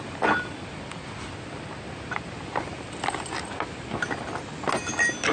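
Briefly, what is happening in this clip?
Irregular clicks and clinks from a wood hole saw set being taken out of its plastic blister pack: the steel arbor, pilot drill bit and saw cups knock against the packaging and each other.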